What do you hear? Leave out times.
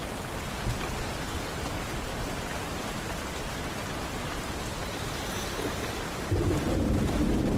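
Steady rain ambience.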